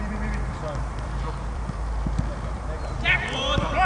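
Football training on an open pitch: players calling out to each other, with a sharp, high shout about three seconds in, over a steady low hum.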